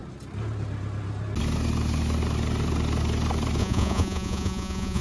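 Sonalika tractor's diesel engine running as it drives over the field. About one and a half seconds in, this cuts to the louder, steady drone of a tractor-driven thresher at work while soybean plants are fed into it.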